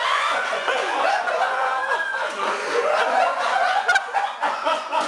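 Several people laughing hard together, overlapping snickers and chuckles, with a brief sharp click a little past the middle.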